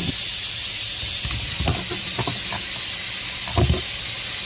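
Food frying in a pan on the stove, a steady sizzle, with a few short knocks, the loudest a little before the end.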